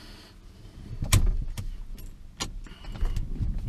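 A series of sharp clicks and knocks from handling inside a pickup truck's cab, the loudest about one and a half seconds in, over a faint low rumble.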